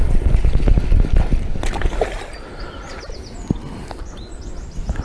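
Hooked trout being played on a light spinning rod: for a couple of seconds there is loud splashing and clattering as the fish thrashes near the surface. Then it turns quieter, with runs of short high chirps.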